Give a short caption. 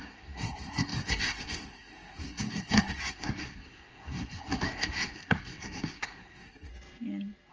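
Kitchen knife cutting slices from a lemon on a wooden cutting board: repeated cutting strokes through the fruit, with several sharp knocks as the blade meets the board.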